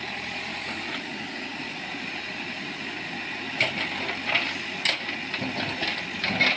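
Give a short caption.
Manitou backhoe loader's diesel engine running steadily while it digs.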